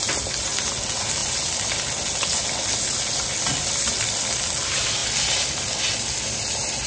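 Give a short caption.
Beef shanks searing in hot olive oil in a wide stainless steel pan: a steady frying sizzle.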